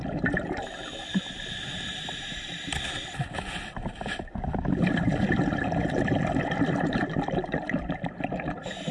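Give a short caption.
A scuba diver breathing underwater through a regulator: a hiss on each inhale.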